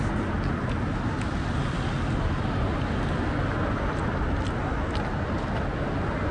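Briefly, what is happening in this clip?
Street traffic: cars passing on the road.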